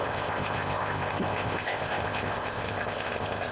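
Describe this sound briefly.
Sliced wild mushrooms sizzling steadily as they fry in a kadai over a wood fire.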